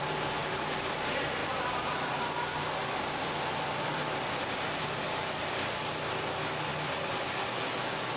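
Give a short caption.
Kraft paper making machine running: a steady mechanical noise with a constant low hum.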